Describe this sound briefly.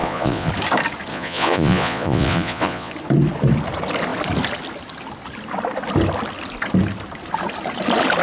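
Paddling a small boat through shallow, reedy water.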